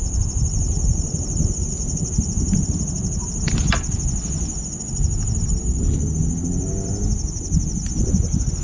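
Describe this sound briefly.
A steady, high-pitched, finely pulsing chorus of insects in the reeds, over a low outdoor rumble, with a few sharp clicks as a freshly caught catfish and the fishing line are handled.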